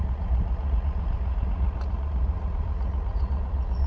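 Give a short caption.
A work boat's engine running at idle nearby: a steady, even low rumble with a constant hum, unchanging throughout.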